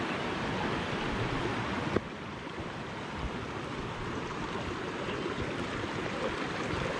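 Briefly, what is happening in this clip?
Steady rushing of a flowing stream.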